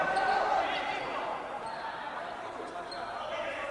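Futsal game noise echoing in a large sports hall: indistinct shouting from players and spectators, with the scattered squeaks and thuds of play on a wooden court.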